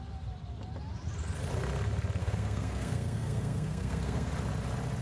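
ElectraFlyer-C's electric motor and propeller running up under increasing power, a loud low rumble with a whine that climbs steeply in pitch between about one and two seconds in, then holds high.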